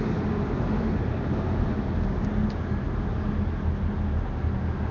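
Steady city street traffic: a continuous rumble of road noise with a low, even engine hum.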